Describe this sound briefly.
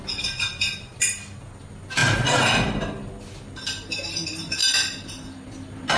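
Dishes and metal pans clinking and clattering against a stainless steel sink as they are handled and washed, in several short clusters.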